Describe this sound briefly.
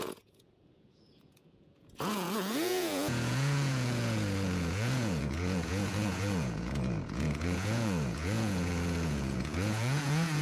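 Poulan Predator two-stroke chainsaw running unevenly, its engine note surging up and down, typical of the dirty carburetor the owner suspects.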